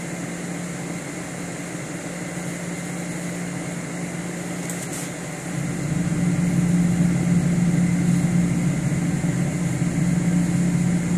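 Nursing mother cat purring, a steady low rumble that grows louder about five and a half seconds in.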